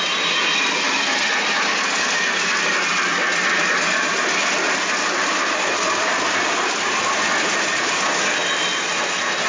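O gauge model steam train running along the layout's track: a steady rolling clatter of metal wheels on the rails.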